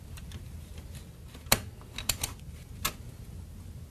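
Metal mounting clip clicking against the washer's plastic drain pump and motor plate as it is pushed in, turned and snapped into place to lock the pump to the motor: a sharp click, a quick cluster of lighter clicks, then one more click.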